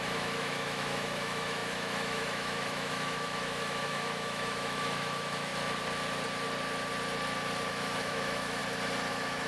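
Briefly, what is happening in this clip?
Small petrol engine of a portable positive-pressure smoke-ventilation fan running steadily at speed.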